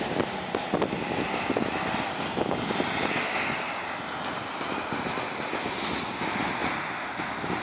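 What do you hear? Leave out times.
Road traffic driving past.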